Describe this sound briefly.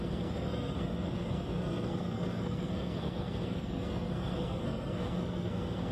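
Cabin noise of a Robinson R22 helicopter with its four-cylinder Lycoming piston engine and rotor running: a steady, even drone with a couple of held tones.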